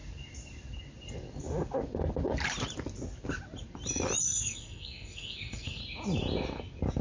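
Birds singing outdoors in a run of short high chirps, with a few splashes of water in a small inflatable pool about one and a half to two and a half seconds in.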